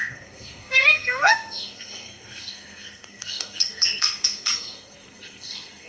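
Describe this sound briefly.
Indian ringneck and Alexandrine parakeets calling.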